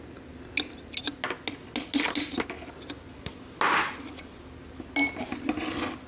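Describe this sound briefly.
Irregular sharp metallic clicks and clinks of small steel tools and parts against the gears and shaft of an assembled T5 transmission mainshaft.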